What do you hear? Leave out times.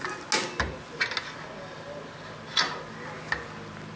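Hand rivet squeezer with number 3 dimple dies pressing dimples into the screw holes of a sheet-metal inspection cover plate: a few sharp metallic clicks.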